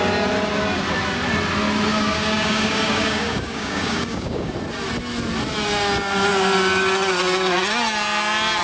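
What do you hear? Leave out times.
Vintage racing motorcycles running hard around a short circuit, several at once. Their engine notes repeatedly rise through the gears and drop as they pass and slow for the bends.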